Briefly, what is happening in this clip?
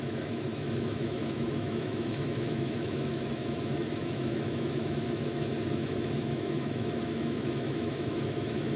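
Steady mechanical drone with a rushing hiss from the kitchen stove and its extractor fan, under a wok of stir-fried long beans and tomato. The drone has no breaks.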